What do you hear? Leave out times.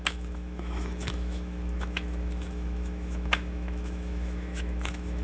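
An old tarot deck shuffled by hand: soft slipping and rustling of the cards, with a few sharp clicks as they catch and knock, over a steady low hum. The cards are worn and no longer slide well.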